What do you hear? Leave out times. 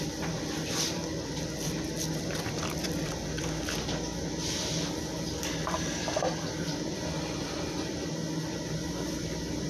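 Soft squishing of a raw ground-beef mixture being shaped into balls by hand over a steel bowl, with scattered small clicks. A steady low hum runs underneath.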